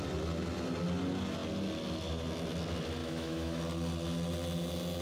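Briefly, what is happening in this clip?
Speedway bikes' 500 cc single-cylinder methanol engines racing round the track at full throttle, the engine note rising and falling in pitch several times.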